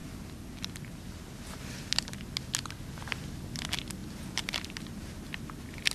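Light crinkling and small taps of a Starbucks VIA paper stick packet being shaken and emptied into a Jetboil cup, with rustles of a heavy glove; the sounds come as scattered short clicks and rustles.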